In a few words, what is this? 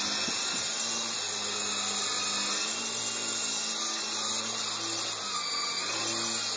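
RC helicopter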